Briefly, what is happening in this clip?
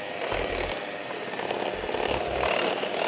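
Electric hand mixer running steadily, its twin beaters churning a dry, crumbly mix of butter, brown sugar and flour in a glass bowl.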